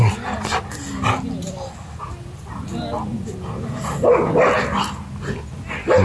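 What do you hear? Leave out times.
Two dogs play-fighting, a husky puppy and a large white dog, growling and giving short barks and yowls in separate bursts.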